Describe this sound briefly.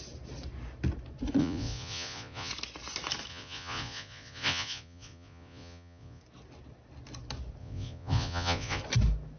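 Rustling and clicking of cash envelopes and binder pages being handled and sorted.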